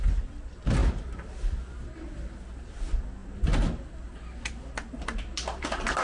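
Two heavy thumps about three seconds apart, then a run of lighter knocks and clicks near the end.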